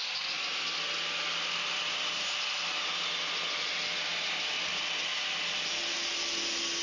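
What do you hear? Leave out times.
DeWalt angle grinder with a thin cut-off wheel cutting steel clamped in a vise, running without a break. Its motor pitch sags and recovers again and again as the wheel bites into the metal and eases off.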